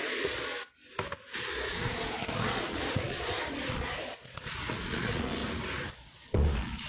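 Scratchy rubbing of writing by hand, in three long stretches with short breaks, then a thump about six seconds in.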